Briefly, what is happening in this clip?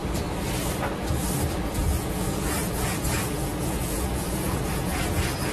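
Cloth wiping over kitchen cabinet doors in soft repeated rubbing strokes, over a steady low hum, with a few low thumps.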